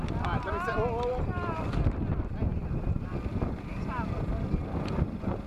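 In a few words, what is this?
wind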